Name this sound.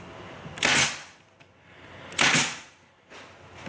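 staple gun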